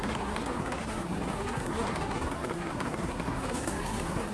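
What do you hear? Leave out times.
Passenger train running at speed: a loud, steady rush of noise with wind buffeting the microphone.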